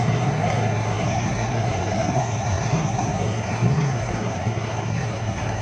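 Off-road SUV engine running at low revs as the vehicle crawls up out of a muddy ditch, with a brief rise and fall in engine pitch about four seconds in.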